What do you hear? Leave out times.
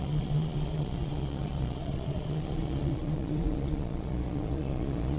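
Changi Airport Skytrain people mover drawing into the station behind glass platform screen doors: a steady low hum with a couple of even low tones that grows slightly louder.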